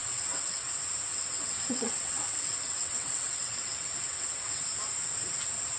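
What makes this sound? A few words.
rooster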